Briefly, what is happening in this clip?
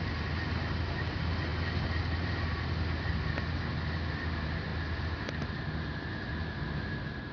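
Road and engine noise inside a moving car's cabin.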